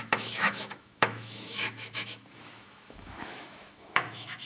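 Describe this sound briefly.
Chalk writing on a blackboard.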